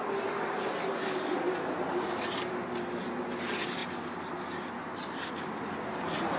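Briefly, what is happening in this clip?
Steel hand trowel scraping and rubbing over soft, freshly placed concrete on a vertical wall in repeated short strokes, as rock joints and texture are carved into it.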